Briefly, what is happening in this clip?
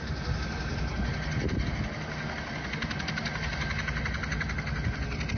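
An engine running steadily.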